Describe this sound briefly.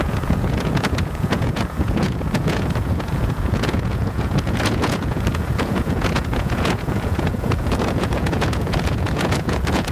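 Heavy wind buffeting on the microphone of a motorcycle cruising at motorway speed, with the bike's engine and road noise running steadily underneath.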